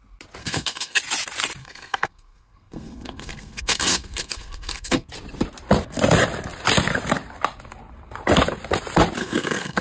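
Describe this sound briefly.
Close-up handling of packaging: plastic wrappers crinkling and tearing, and a cardboard box being opened, in irregular bursts of rustles and sharp taps. The sounds stop dead for a few short spells of silence.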